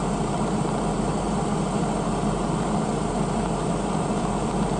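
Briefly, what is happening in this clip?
An engine idling steadily.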